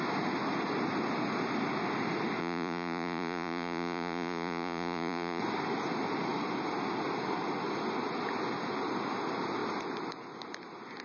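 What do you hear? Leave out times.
Heavy surf from a hurricane's storm surge breaking and washing up a sandy beach.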